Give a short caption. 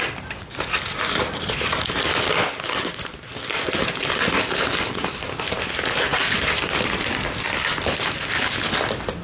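Clear plastic packaging around a plastic tray of mochi ice cream crinkling and crackling in bursts as it is cut open with scissors and handled.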